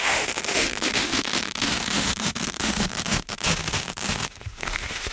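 Hook-and-loop (Velcro) fastener strips being pulled apart by hand: a dense, crunchy ripping crackle, broken by two short pauses about three and a half and nearly four and a half seconds in.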